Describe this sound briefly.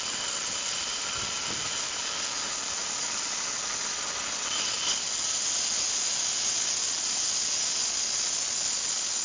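Engine bay of a 1994 Chevrolet Beretta with the engine running, giving off a steady, high-pitched squealing hiss with faint whistling tones over it. This is a new noise that appeared after a radiator replacement.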